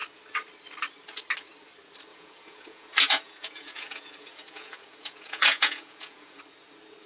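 Light clicks and knocks of plastic and metal parts being handled as a chainsaw converter's safety guard and bracket are fitted onto an angle grinder, with two louder clacks, one about halfway through and one about three quarters through.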